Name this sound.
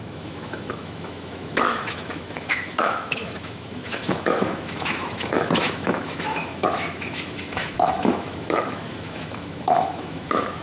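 pickleball paddle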